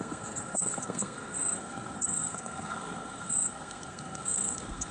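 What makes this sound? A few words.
songbird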